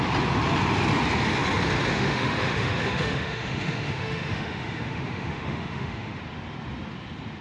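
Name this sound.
roller coaster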